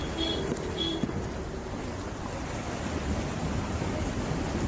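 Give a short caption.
Steady rushing noise of fast-flowing floodwater.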